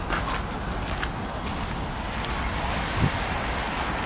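Wind buffeting the microphone of a handheld camera, a steady low rumbling hiss.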